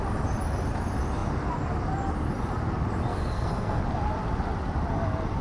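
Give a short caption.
Steady road traffic noise from a busy highway, a continuous low rumble of passing vehicles.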